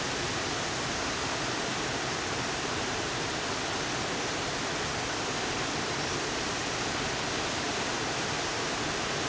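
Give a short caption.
A large waterfall pouring into its plunge pool: a steady, even rush of falling water that does not change.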